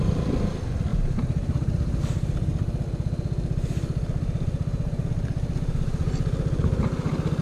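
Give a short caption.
Vespa Sprint scooter engine idling.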